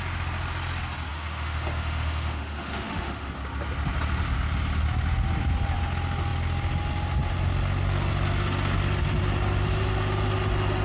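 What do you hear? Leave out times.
Massey Ferguson 260 Turbo tractor's diesel engine running steadily under load as it hauls a heavily loaded trolley, growing louder as it comes closer.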